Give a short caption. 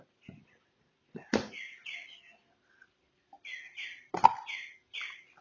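Hands handling the LG V30's black retail box, lifting off the lid and setting box parts down with a few sharp knocks.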